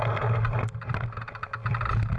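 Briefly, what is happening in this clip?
Ride noise from a cyclocross bike with the camera on its handlebars: steady wind rush and tyre rumble, with frequent sharp clicks and rattles from the bike jolting over dirt and grass.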